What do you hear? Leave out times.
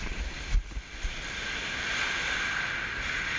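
Wind buffeting the microphone over waves breaking and washing back on a shingle beach.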